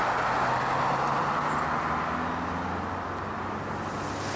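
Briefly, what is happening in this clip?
Road traffic: cars passing one after another, their tyre noise and engine hum swelling and fading several times, with the engine pitch sliding up and down as each goes by.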